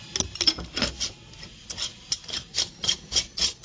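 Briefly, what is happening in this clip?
Irregular sharp clicks and light clinks of coffee beans and glass jars being handled.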